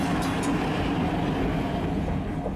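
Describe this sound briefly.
Passenger cars rolling through a grade crossing: steady wheel-on-rail noise with clickety-clack over the rail joints, under the fast, even ringing of the crossing-signal bell.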